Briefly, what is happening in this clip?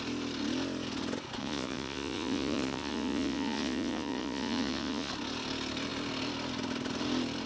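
Dirt bike engine running at low to middle revs while riding a rough trail, the throttle opened and eased off so the revs dip and pick up again several times.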